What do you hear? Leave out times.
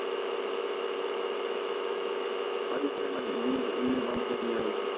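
Steady electrical hum and hiss of the recording setup.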